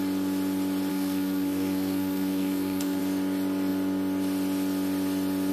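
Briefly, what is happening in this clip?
Hot-air SMD rework station blowing to desolder an 8-pin regulator IC from a circuit board: a steady hum with an even airy hiss.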